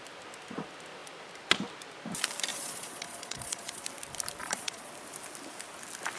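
Wood campfire of split logs crackling and popping in a steel fire ring. The pops are sparse at first, and about two and a half seconds in they turn into a dense, hissing crackle.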